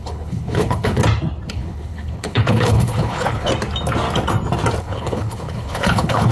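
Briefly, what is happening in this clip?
Irregular light metallic clinks and rattles as loosened valve cover bolts on a 3.6L V6 are worked out by hand.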